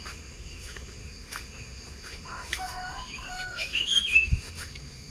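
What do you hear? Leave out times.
Roosters crowing now and then.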